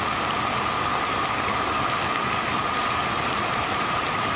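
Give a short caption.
Water boiling together with a burning gas flame: a steady, dense bubbling and hiss that doesn't change.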